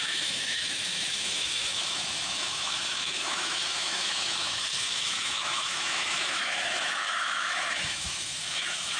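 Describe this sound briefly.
Water jetting from a hand-held garden-hose spray nozzle onto muddy plastic toy trucks: a loud, steady hiss whose spatter changes as the jet moves over the toys and the wet floor.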